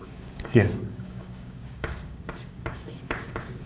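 Chalk on a blackboard: a quick run of short taps and scratches during writing, in the second half.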